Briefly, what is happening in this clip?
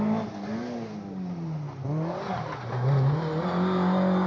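Rally car engines revving hard past the spectators, one car after another: the pitch climbs through each gear and drops sharply at every shift or lift.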